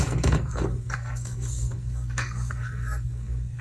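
Scattered light taps and rustles of silicone Pop-It fidget toys being handled and laid down on a pile, over a low steady hum.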